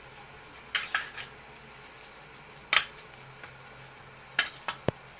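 A steel spoon giving a few scattered short clinks and scrapes against a steel plate as raw anchovies are mixed with their chilli, turmeric and salt marinade.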